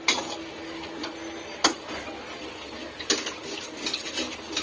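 Metal ladle knocking and scraping against a metal kadai while stirring a thick gravy, with a few sharp clinks spread over the seconds.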